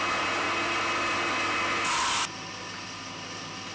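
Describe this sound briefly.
Electric motor driving a belt-driven stone-carving lathe, running steadily with a hum and whine, while a hand-held carving tool scrapes into the spinning soapstone in a long stretch early on and again briefly later.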